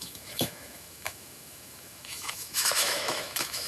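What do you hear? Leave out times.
An ink pad dabbed again and again onto a rubber stamp on an acrylic block to ink it, making irregular light taps and clicks.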